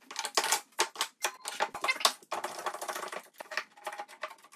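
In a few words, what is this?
bar clamp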